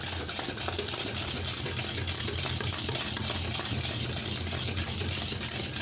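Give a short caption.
Wire balloon whisk beating a thick butter-and-sugar mixture by hand in a stainless steel bowl: rapid, continuous scraping and clinking of the metal wires against the bowl.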